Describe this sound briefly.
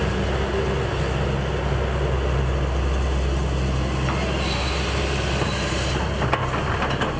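Shantui ME210LC-1 crawler excavator's diesel engine running steadily under load as it digs soil, with a few sharp knocks along the way.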